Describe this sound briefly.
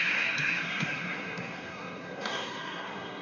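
Voices echoing in a gymnasium with a ball bouncing on the hardwood floor, opening on the fading echo of a loud sound.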